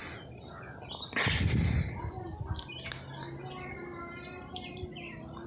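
Steady high-pitched chirring of insects, with a brief loud low rumble about one and a half seconds in.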